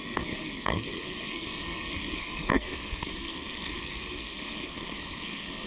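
Waterfall rushing, heard up close with spray striking the microphone, with a few sharp knocks, the loudest about two and a half seconds in.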